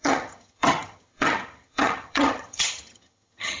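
A series of sharp percussive knocks, each with a short ringing fade, about two a second, stopping about three seconds in.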